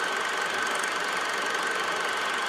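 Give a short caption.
Steady static-like hiss with a thin, steady high whine running through it.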